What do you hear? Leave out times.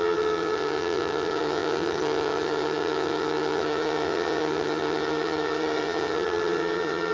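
250-size FPV racing quadcopter's motors and propellers whining steadily, heard up close from the onboard camera.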